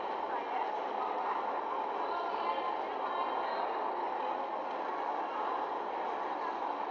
Sound effects > Human sounds and actions
walking around public in mall
walking around inside the mall around the general public.
crowds, mall, people, public